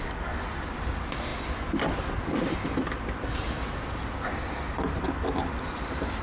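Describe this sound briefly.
A washing machine being handled.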